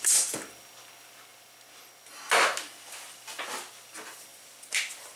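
Handling noise from measuring a pallet plank with a tape measure: short rustles and clicks, then one sharp knock about two and a half seconds in, and a couple more clicks near the end.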